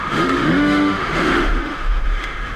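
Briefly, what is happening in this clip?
Motocross bike engine heard from the rider's onboard camera, revving up and dropping off again and again as the rider accelerates, shifts and brakes, with a few sharp knocks from the bike hitting bumps.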